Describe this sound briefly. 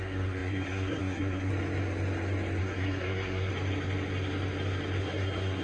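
Steady low mechanical drone of a running engine or heavy machinery, a constant hum with overtones.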